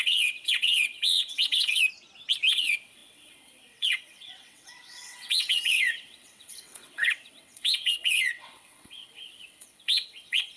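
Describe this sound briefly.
Red-whiskered bulbul calling over and over: bouts of quick, bright chirps and whistled notes, many sliding down in pitch, with short pauses between bouts.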